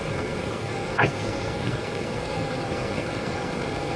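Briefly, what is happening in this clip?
A screwdriver and loose parts knocking against an old electric drill's housing as it is taken apart.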